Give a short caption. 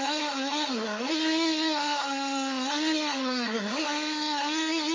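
Gas chainsaw with a regular crosscut chain ripping lengthwise through an oak log in an Alaskan-style chainsaw mill, running at high revs with its pitch dipping again and again as it labours in the hard wood.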